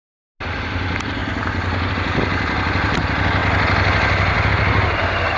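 Dead silence for a moment, then a motorcycle engine idling steadily, with a couple of faint ticks.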